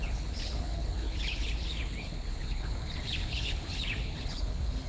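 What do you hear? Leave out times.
Scattered small birds chirping.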